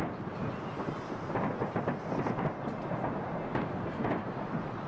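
Aerial fireworks salute: many shell bursts go off in quick succession, overlapping into a continuous rolling rumble like thunder.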